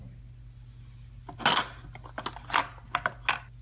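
Small plastic toy figure knocking and clicking against a plastic playset as it is moved by hand: a sharp tap about one and a half seconds in, another about a second later, then a quick run of lighter clicks.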